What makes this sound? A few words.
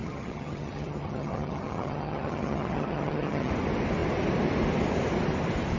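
ocean waves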